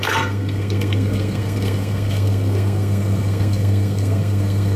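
Breaded cheese patties shallow-frying in hot oil in a frying pan, sizzling steadily with fine crackles, over a steady low hum. A brief louder burst of sizzle comes right at the start.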